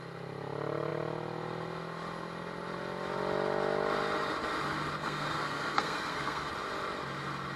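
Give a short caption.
Kawasaki ER-6n's 649 cc parallel-twin engine under way on the road. It runs at a steady pitch.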